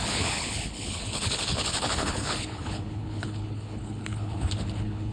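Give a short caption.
Scratchy rubbing and rustling of Persian kittens' paws scuffing across a quilted puppy training pad.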